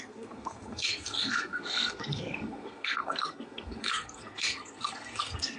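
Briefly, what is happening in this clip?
Close-miked chewing and wet mouth sounds of a person eating rice and chicken curry: a steady run of short smacks and clicks.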